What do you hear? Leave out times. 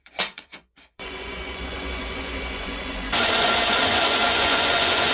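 A few short sharp taps.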